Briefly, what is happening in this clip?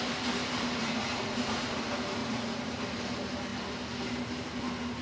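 Steady mechanical hum under a loud, even hiss.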